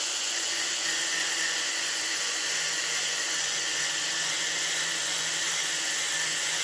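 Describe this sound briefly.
A utility knife blade scraping and shaving hardened filler off a plastic joint, in quiet, irregular scrapes and clicks.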